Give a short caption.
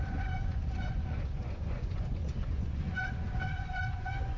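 Mountain bike brakes squealing in two pulsing stretches.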